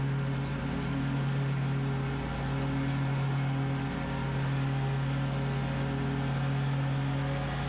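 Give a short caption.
Exmark stand-on commercial mower's engine running steadily under load while mowing, with the blade deck spinning.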